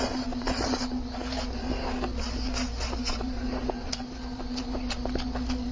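Scattered scrapes and clicks of kitchen utensils over a steady low hum.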